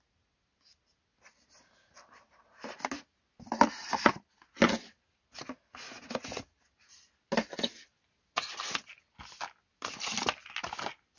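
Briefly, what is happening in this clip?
Paperboard gift boxes and small product cartons being handled and unpacked: irregular scraping, rustling and tapping of cardboard, in scattered bursts with quiet gaps.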